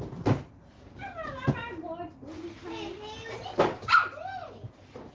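Young children's high-pitched voices, rising and falling, with a few sharp knocks about a half, one and a half and three and a half seconds in.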